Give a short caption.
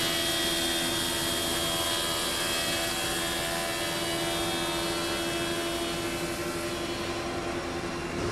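Thickness planer running steadily with a dust collector while a walnut board feeds through its cutterhead.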